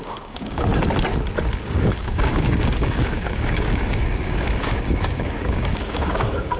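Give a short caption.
Mountain bike ridden down a dirt singletrack: tyres running over dirt, rocks and roots with a low rumble, and the bike rattling and clattering with many small clicks.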